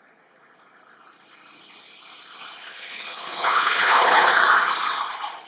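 Steady chirring of insects, with a louder rushing noise that swells up over about three seconds in the middle and fades away.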